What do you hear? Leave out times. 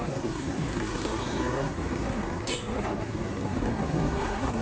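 Steady rush of wind on the microphone mixed with vehicle engine and road noise while riding along a road.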